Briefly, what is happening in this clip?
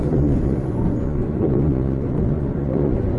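JR 455-series express-type electric train running, heard from inside the car: a steady rumble of wheels on rail.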